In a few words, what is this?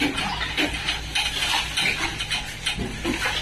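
whiteboard wiping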